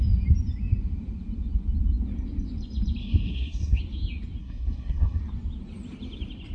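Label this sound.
wind and birds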